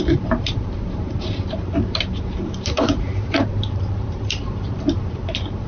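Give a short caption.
Fingers tapping and scratching on a cardboard figure box and its clear plastic window, making irregular sharp clicks and taps.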